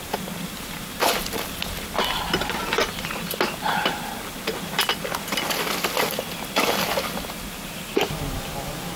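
Dry sticks of firewood clattering and knocking together as they are dropped onto grass and sorted into a pile: a scatter of short, sharp knocks and cracks, the loudest one about seven and a half seconds in.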